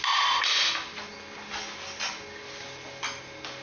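A plate set down on a granite countertop: two sharp clacks close together about a quarter second in, then a few faint knocks and clicks.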